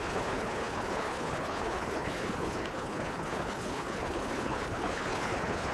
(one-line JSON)
{"title": "Trégastel, France - Sea, Wind & Rain", "date": "2015-03-02 12:24:00", "description": "La pluie tombe sur le sol meuble entre les arbres et la plage.Un peu de vent.\nSoft rain falling on soft dirt under some trees, next to the beach.A little wind.\n/Oktava mk012 ORTF & SD mixpre & Zoom h4n", "latitude": "48.84", "longitude": "-3.50", "altitude": "4", "timezone": "GMT+1"}